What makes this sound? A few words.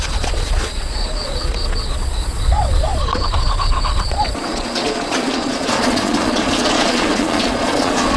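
water tap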